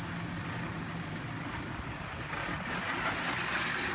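Forklift engines running: a steady low drone under a broad hiss, the hiss growing louder about three seconds in as the Cat forklift moves off.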